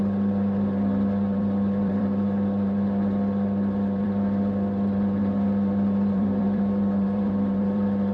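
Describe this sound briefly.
Commercial bakery dough mixer running with a loud, steady hum as its hook kneads a large batch of dough.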